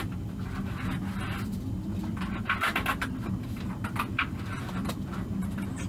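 Hand roller sheet bender being run along the edge of a thin (0.7 mm) painted galvanized steel sheet: irregular clicking and squeaking of the rollers and the flexing sheet, with one sharper metallic snap about two and a half seconds in.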